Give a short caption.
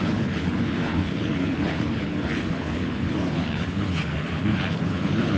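250 cc four-stroke motocross bikes racing, engines revving up and down continuously as they go round the track.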